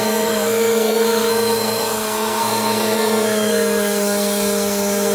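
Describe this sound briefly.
Bissell PowerForce Compact upright vacuum cleaner running on a rug, its filters freshly cleaned: a steady motor hum and whine over the rush of air.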